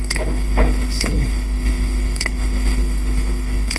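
Four sharp computer mouse clicks, unevenly spaced about a second apart, over a steady low electrical hum.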